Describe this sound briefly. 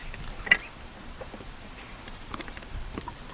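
Hands working on the van's sheet-metal roof: rubbing and wiping with scattered light clicks.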